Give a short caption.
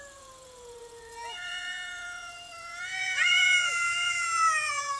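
Cats yowling at each other in a standoff.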